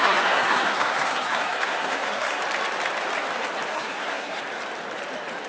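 Live audience applauding a stand-up punchline, loudest at the start and slowly dying away.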